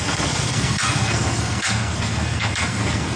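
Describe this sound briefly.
Spanner work on a Hero Honda Passion Plus motorcycle's rear wheel axle nut: irregular metal clicks and knocks as the wheel is undone, over steady background noise.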